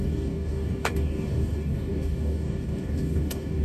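Cabin noise of an Airbus A321-231 taxiing, heard from a window seat: a steady low rumble of its IAE V2500 engines at idle and the wheels on the taxiway, with a steady hum. Two brief clicks sound, one about a second in and one near the end.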